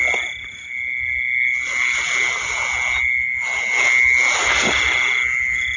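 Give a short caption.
Night insects trilling in one steady high tone, with rice stalks rustling and swishing on and off as someone pushes through the paddy.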